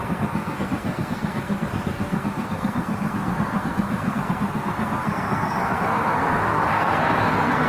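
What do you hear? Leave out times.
Steam locomotive working hard as it hauls a passenger train past, its exhaust beating rapidly and regularly over the rumble of the coaches on the track.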